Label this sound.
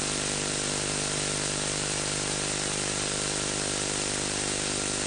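electrical hum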